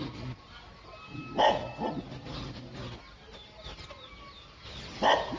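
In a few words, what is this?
dog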